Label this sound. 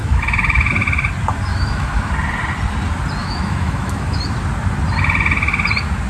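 frog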